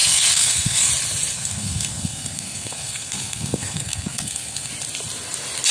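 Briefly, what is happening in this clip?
Banana-stem fritter batter sizzling as it deep-fries in hot oil in a wok.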